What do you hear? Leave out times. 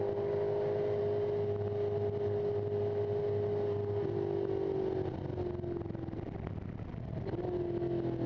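1973 Ford XA Falcon coupe race car's engine at racing speed, heard from inside the cabin.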